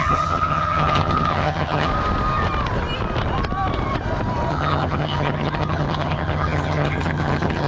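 Incredicoaster steel roller coaster train running at speed: a steady rush of wind on the microphone and rumble of the train on the track, with riders screaming in long, held, wavering cries, the longest in the first second and a half.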